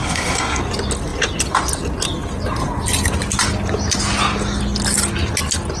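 Children biting and chewing tender green mango slices coated in chili sauce: faint scattered crunches and wet mouth clicks.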